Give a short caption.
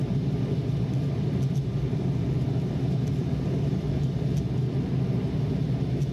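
Steady cabin noise of an Embraer E-Jet airliner climbing after takeoff, heard from a window seat: a loud, even low drone of the wing-mounted turbofan engines and rushing air, unchanging throughout.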